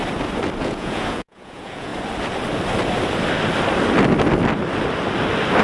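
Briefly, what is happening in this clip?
Wind rushing over the microphone of a camera riding on an RC glider in flight.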